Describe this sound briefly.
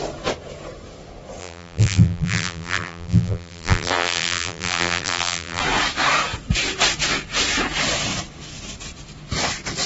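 White cotton gloves rubbing and scraping on a sneaker's mesh, leather and laces, with a few soft knocks as the shoe is turned over.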